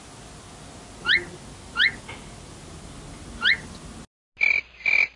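Three short rising whistle-like chirps, well apart. A brief dropout follows, then a string of evenly spaced, identical frog-like croaks, about two a second.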